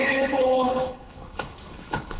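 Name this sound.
footsteps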